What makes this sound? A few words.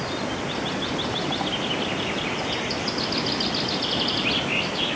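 songbird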